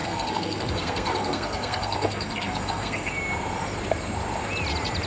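Open-country wildlife ambience: a rapid, high ticking insect trill that comes and goes, a short low call repeated over and over, and a few brief whistled bird calls.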